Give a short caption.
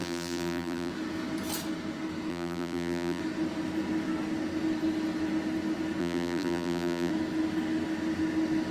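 Stew simmering in a steel pot: a steady bubbling hiss over a constant hum, with a faint click or two.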